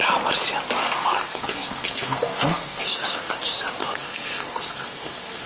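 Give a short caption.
Hushed whispering voices, over scattered crunches and clicks of footsteps on rubble.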